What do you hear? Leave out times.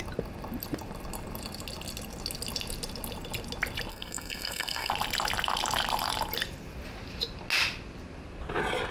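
Small parts dropped into a glass jar, clinking against the glass.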